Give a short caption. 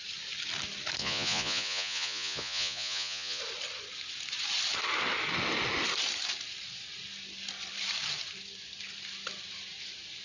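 Leaves and twigs rustling with a few sharp snaps, from branches being cut back by hand.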